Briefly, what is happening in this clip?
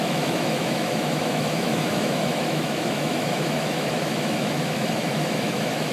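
Steady drone of a tow plane's propeller engine heard from inside a glider cockpit during an aerotow, mixed with constant airflow noise over the canopy.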